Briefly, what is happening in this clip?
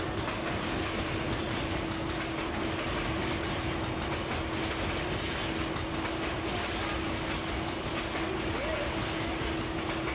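Freight train's loaded container flatcars rolling past, their wheels clattering over the rail joints with a steady rumble, and a steady hum running underneath.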